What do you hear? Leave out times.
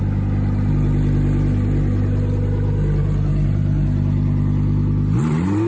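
Lamborghini Huracán's 5.2-litre V10 running at a steady, even engine note.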